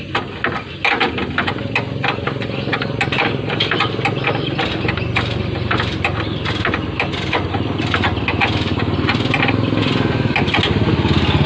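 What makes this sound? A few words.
tool clicks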